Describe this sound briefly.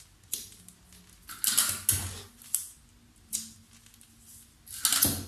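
Sheets of paper sewing-pattern pieces being handled and folded on a table.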